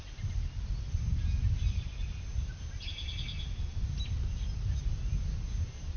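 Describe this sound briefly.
Birds singing and calling, a mix of chirps, whistles and short trills.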